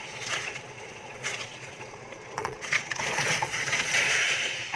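Sliced lotus stem pieces tipped from a glass bowl into a steel pot of rapidly boiling water: a few light clicks, then a splashing hiss of bubbling water about three seconds in that lasts nearly two seconds.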